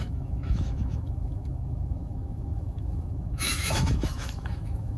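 Steady low rumble of a car's cabin, with a short breathy burst of noise about three and a half seconds in.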